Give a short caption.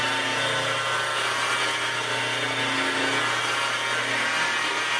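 Electric buffer running steadily, its soft black foam pad spinning on car paint with swirl-mark remover, the final fine-polishing stage.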